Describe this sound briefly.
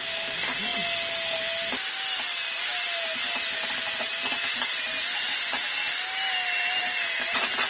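Makita angle grinder fitted with a wire brush, scrubbing rust off the steel parts of an old vise. The motor's pitch wavers as the brush is pressed on and eased off, over a steady high hiss, with a few sharp ticks.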